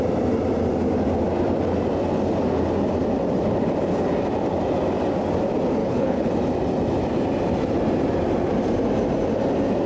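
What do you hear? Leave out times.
Freight train passing close by. A low steady drone from the locomotive is heard as it approaches.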